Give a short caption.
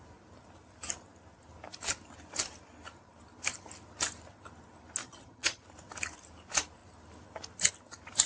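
Close-up eating sounds of a person biting and chewing pizza.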